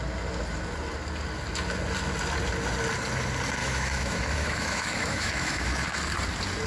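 Wind rumbling on the microphone over outdoor street ambience, with a few faint clicks.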